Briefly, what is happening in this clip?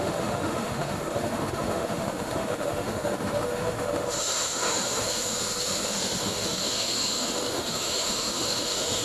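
Homemade circular sawmill ripping logs lengthwise: a steady machine drone with a high hiss while the blade is in the wood.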